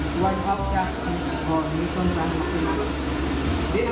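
Speech: a man talking, with a steady low rumble underneath.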